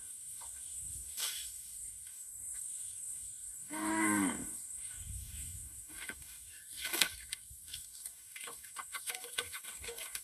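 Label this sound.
cow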